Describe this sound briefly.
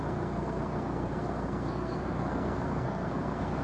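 Motor vehicles of a cycling race convoy, a police escort car and team cars, running along the road.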